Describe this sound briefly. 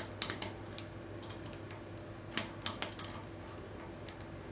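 Small metallic clicks and scrapes of a hook pick working the wafers of a Bricard Bloctout wafer cylinder held under a tension wrench, coming irregularly in short clusters.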